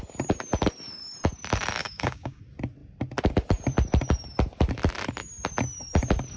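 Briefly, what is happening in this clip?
Barrage of twelve Roman candles firing in quick succession: a dense run of pops and booms as the shots leave the tubes and burst, with short whistles falling in pitch among them.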